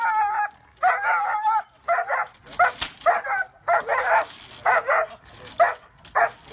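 Dog barking over and over. The first barks are drawn out and whining, and later ones come short and regular, about two a second. A single sharp crack sounds about two and a half seconds in.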